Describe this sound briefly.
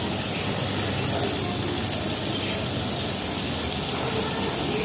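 Urad dal batter fritters (boras) deep-frying in a kadai of hot oil: a steady sizzle with scattered crackles and pops as more dollops of batter are dropped in.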